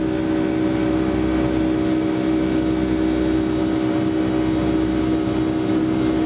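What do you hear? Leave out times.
Boeing 757-200's Pratt & Whitney PW2037 turbofans heard inside the cabin during the climb: a loud, steady drone with a strong hum and several steady tones over a rush of noise.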